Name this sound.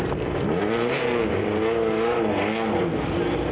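car engine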